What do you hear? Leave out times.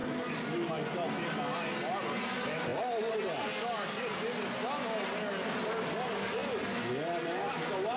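Several stock car engines racing together, overlapping, their pitch rising and falling again and again as the cars accelerate and lift through the turns.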